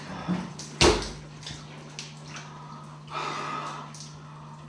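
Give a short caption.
A young man gasping for breath in a run of short, strained breaths, struggling for air.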